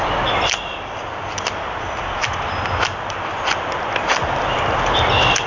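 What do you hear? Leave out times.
HAN-313 folding knife whittling a piece of wood.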